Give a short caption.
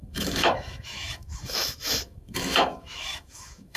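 Knife cutting an onion on a cutting board: scraping slicing strokes.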